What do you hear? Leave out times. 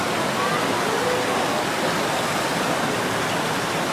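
Steady outdoor ambience in a city park: an even rushing noise with faint distant voices.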